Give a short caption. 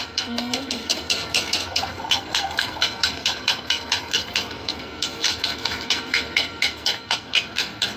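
Metal spoon clinking against the side of a ceramic bowl while stirring cream and water together.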